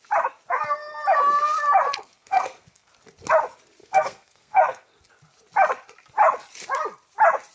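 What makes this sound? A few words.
dog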